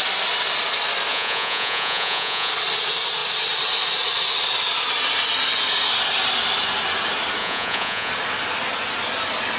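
Steady loud hiss of steam escaping from a stationary, steamed-up locomotive, swelling about three and a half seconds in and easing off somewhat in the second half.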